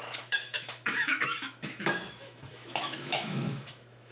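A man coughing and spluttering several times while eating a forkful of rice, with a few clicks of a fork on a plate; he is reacting to rice he finds very salty.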